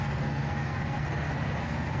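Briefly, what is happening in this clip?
Stagecoach Gold bus on the move, heard from inside the passenger cabin: a steady low engine drone under road and tyre noise, with a faint whine that rises slowly over the stretch.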